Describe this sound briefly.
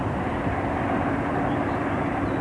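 Distant diesel locomotives running in a freight yard.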